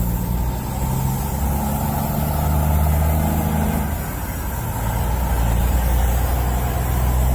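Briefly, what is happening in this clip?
Heavy diesel truck engine running steadily with a low hum.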